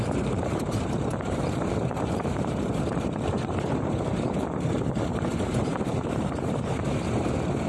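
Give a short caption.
Sonalika DI 35 tractor's diesel engine running steadily under way, heard from on board.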